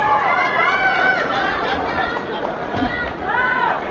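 Boxing spectators shouting and calling out, several raised voices overlapping throughout.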